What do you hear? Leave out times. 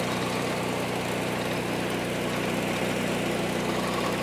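Lucas Mill portable swing-blade sawmill running steadily, its engine driving the circular blade along a Douglas fir log as it saws.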